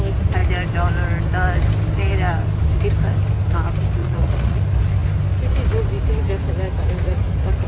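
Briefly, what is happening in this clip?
Steady low engine and road rumble inside a moving bus, with passengers' voices in the background.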